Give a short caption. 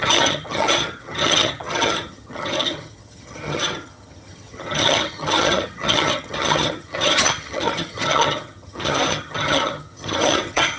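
Sheet-steel patch panel being rolled back and forth through an English wheel, a rhythmic rasping rub that swells and fades with each pass as the wheels stretch the metal to raise a crown.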